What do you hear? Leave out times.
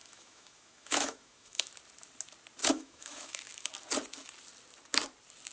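Red snow fizz slime topped with Fimo slices being squeezed and pressed by hand, giving a sizzly crackling and crunching.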